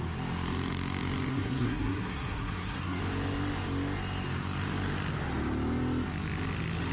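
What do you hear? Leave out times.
A Honda CRF110 pit bike's small single-cylinder four-stroke engine is revving hard under riding. Its pitch climbs, drops and climbs again, over and over, as the rider works the throttle and gears.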